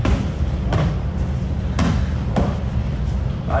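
Padded strikes from a jab and leg-kick drill: boxing gloves meeting gloves and kicks checked on shin guards. Four sharp thuds come in two quick pairs, each pair about two-thirds of a second apart, and the third thud is the loudest.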